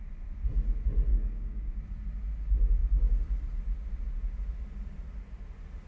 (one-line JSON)
{"title": "Utena, Lithuania, inside big rainwater pipe", "date": "2018-08-09 10:20:00", "description": "during the reconstruction of one of the main streets they have changed all communications under the street and installed big rainwater pipe. could not resist to get into the pipe and record the chtonic sounds. four channels: two omni mics and two contact ones.", "latitude": "55.51", "longitude": "25.60", "altitude": "105", "timezone": "GMT+1"}